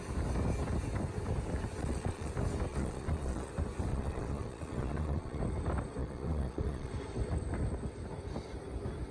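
Workshop metalworking machinery running loudly, a continuous low rumble with a dense, irregular clatter of knocks and rattles.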